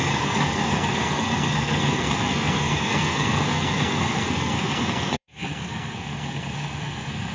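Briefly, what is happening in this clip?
Malkit 997 combine harvester running steadily while cutting rice, its diesel engine and harvesting machinery making a loud, continuous noise.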